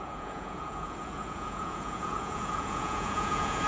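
Approaching freight train hauled by a Class 186 electric locomotive, a steady rumble of wheels on rail growing louder as it nears. A thin wheel squeal on the curve builds up in the second half.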